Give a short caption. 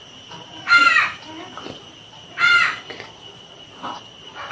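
A bird calling repeatedly.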